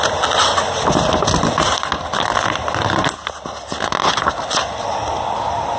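A paper picture-book page being turned by hand: a run of irregular rustles and crinkles lasting about five seconds, with a short lull a little past the middle.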